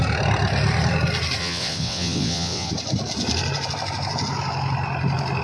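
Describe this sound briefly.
Kubota farm tractor running under load, its diesel engine droning steadily as a rear-mounted slasher cuts rice straw in a harvested paddy.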